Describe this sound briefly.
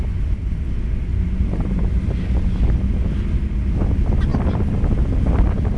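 Steady road and wind rumble inside the covered bed of a moving pickup truck.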